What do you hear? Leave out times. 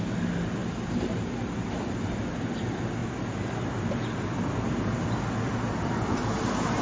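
Meitetsu 9500-series electric train creeping into the platform and slowing to a stop.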